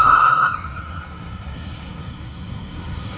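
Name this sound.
siren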